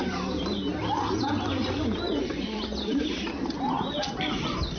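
Birds chirping in short repeated calls over a low murmur of indistinct voices and footsteps of a group walking on a concrete lane.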